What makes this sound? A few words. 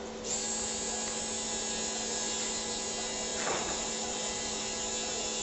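surgical burr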